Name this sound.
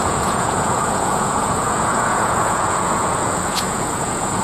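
wind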